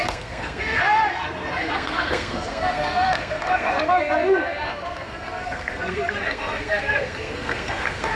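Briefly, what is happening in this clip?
Several voices of players and onlookers calling and chattering across an open cricket ground, overlapping throughout.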